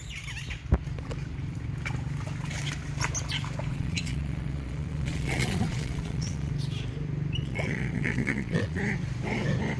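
Forest ambience: a steady low rumble with scattered short high chirps and clicks, and a denser run of short sounds about seven seconds in, while macaques wade through a muddy pool.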